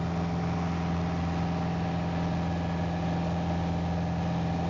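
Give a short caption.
Piper PA-28-161 Warrior's four-cylinder Lycoming engine and propeller droning steadily in flight, heard inside the cockpit.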